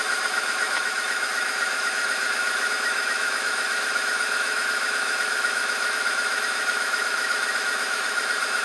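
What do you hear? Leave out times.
Bench-top oil friction tester running under a weighted lever: its electric motor spins the test ring against a steel sample lubricated with 0W-30 engine oil, giving a loud, steady squeal that holds one pitch, over the hum of the motor.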